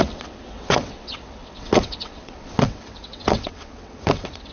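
Six sharp, short clicks spaced about a second apart, with quiet between them.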